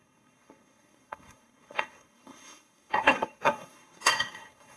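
A few light knocks and clinks of a wooden spoon against a clay bowl while crushed tomato is scooped out, the loudest bunched a little after halfway, some with a short ringing tone.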